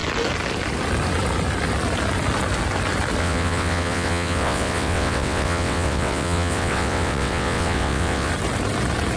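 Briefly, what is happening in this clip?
Steady rain falling.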